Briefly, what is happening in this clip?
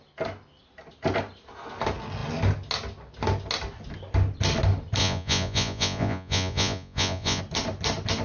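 Olympia SM3 manual portable typewriter being typed on: rapid key strikes clacking against the platen in bursts, with short pauses between runs of typing.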